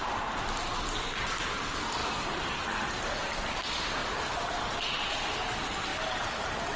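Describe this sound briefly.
Water drops falling and dripping in a cave, a steady patter over a constant wash of water noise, with scattered sharper drips.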